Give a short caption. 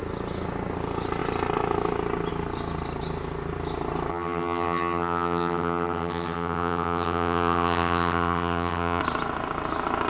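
A light helicopter flying overhead, its rotor beating steadily.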